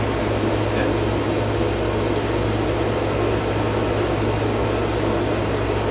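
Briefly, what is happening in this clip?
Steady low hum with an even hiss, the constant background drone of a running machine such as an air conditioner.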